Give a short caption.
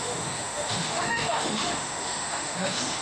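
A steady high-pitched insect drone in the background, with faint distant voices and a few small knocks.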